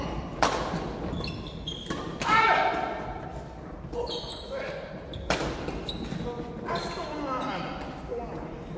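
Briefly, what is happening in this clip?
Badminton racket strings striking a shuttlecock in a doubles rally.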